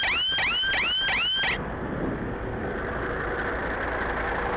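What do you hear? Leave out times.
Loud, steady wind and riding noise on the microphone of a camera carried on a moving bicycle in street traffic.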